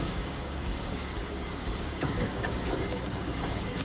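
15 kVA portable resistance seam welder at work: its copper wheel electrode rolled along a stainless steel strip while the welding transformer hums steadily under pulsed weld current, with a few sharp clicks.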